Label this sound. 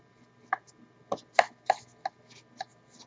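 trading cards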